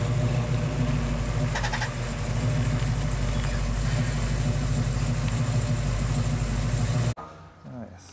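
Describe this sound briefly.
1957 Chevrolet's V8 running at low speed, a steady, deep, even engine note as the car rolls slowly and pulls into a parking space.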